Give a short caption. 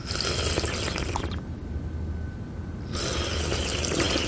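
Tea being slurped from cups and saucers.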